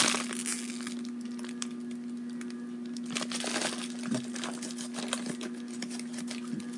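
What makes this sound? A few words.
wrapper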